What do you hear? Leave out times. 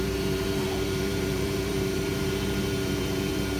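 Techno HDS CNC router's spindle running with a horizontal aggregate, routing slots into the edge of a plywood panel, a steady high machine whine with dust extraction running.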